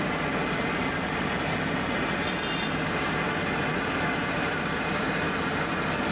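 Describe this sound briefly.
Potato fries deep-frying in a large well fryer of hot oil: a steady, dense sizzle and bubbling.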